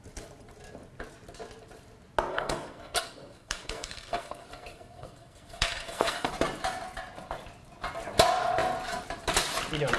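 Clattering, clinking and scraping of a Proctor Silex pop-up toaster being taken apart: irregular clicks and rattles as screws come out and the outer shell is pulled off its metal inner frame.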